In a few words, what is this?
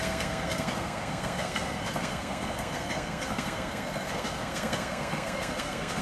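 freight train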